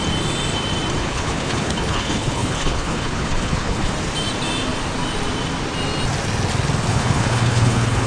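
Steady city traffic noise, with a low engine drone from vehicles close by near the end.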